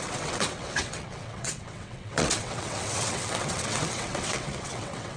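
A latex balloon bursting once with a sharp pop about two seconds in, amid a few faint knocks and rubs from balloons being handled.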